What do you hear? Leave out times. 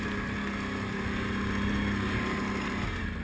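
ATV (quad) engine running steadily under load as it climbs a snowy trail.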